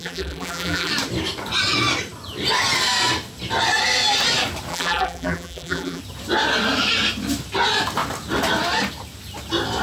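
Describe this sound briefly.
Hungry pigs squealing in repeated loud bursts at feeding time, the loudest calls high and drawn out.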